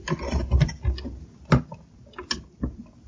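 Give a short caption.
Irregular clicks and knocks of a small flat-blade screwdriver pressing down on a push-in wire terminal block while the wires are seated, with light rubbing as the wires and metal enclosure are handled.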